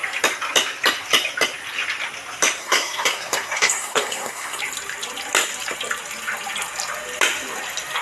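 A heavy curved chopping knife strikes a husked coconut, making sharp knocks. A quick irregular run of taps gives way to single harder blows about two seconds apart, as the blade scores around the shell to crack it open.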